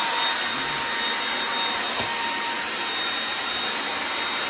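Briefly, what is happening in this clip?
Cordless stick vacuum with a brushless motor running steadily: an airy rush with a high whine.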